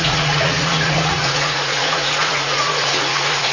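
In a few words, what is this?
water pump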